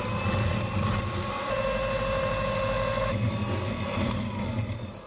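Electric hand mixer running steadily with its wire beaters whisking eggs and sugar in a glass bowl, beating them until foamy for a sponge batter. Its whine drops in pitch as it is switched off near the end.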